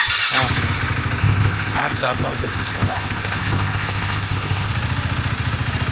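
A two-wheeler's engine starts about half a second in and then idles with a steady, evenly pulsing beat.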